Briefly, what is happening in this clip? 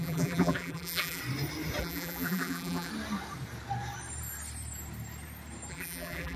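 Automated side-loader garbage truck running, its hydraulic lifting arm tipping and lowering a trash cart, with a few clanks as the cart is shaken out and set down.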